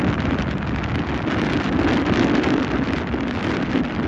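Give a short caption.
Wind buffeting the microphone.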